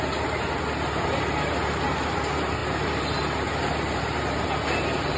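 Potato washing machine with soft-bristle brush rollers running: a steady motor hum under an even wash of noise from the spray water and the potatoes tumbling on the brushes.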